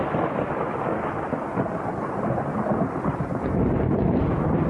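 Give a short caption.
Thunder and rain.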